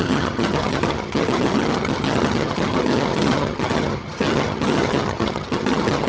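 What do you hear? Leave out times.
Fireworks display.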